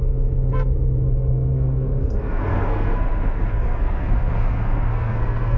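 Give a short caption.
Motor vehicle engine running steadily on the move.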